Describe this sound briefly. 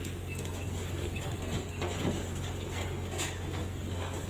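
Fishing boat's engine running with a steady low drone, with irregular knocks and clatter throughout.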